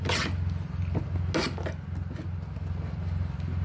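A utensil working through wet cucumber slices on a plate: three short, sharp, crisp sounds, the loudest about one and a half seconds in, over a steady low hum.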